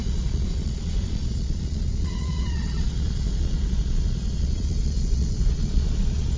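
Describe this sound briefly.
Steady hiss of refrigerant venting from a semi truck's AC system.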